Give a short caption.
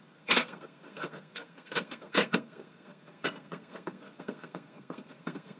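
A stiff plastic air box panel being handled and pushed into place in a wheel well: irregular taps, clicks and knocks of plastic against the fender.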